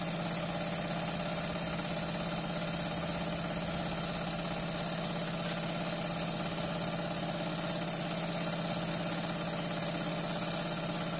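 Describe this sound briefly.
Industrial blind stitch sewing machine running at a steady speed as it sews double-faced cashmere: an even mechanical hum that keeps the same pace throughout.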